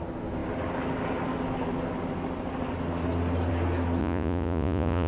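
An engine running steadily, a low motor hum that slowly grows louder, with a deeper drone joining about three seconds in.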